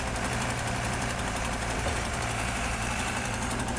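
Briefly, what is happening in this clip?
Engine of a trailer-mounted concrete mixer pump running steadily at a constant speed.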